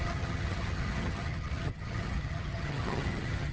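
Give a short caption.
Long-tail boat running under way: a steady low rumble, with wind buffeting the microphone.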